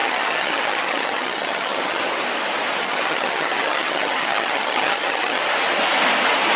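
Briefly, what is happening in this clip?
Steady, even hiss of rushing noise.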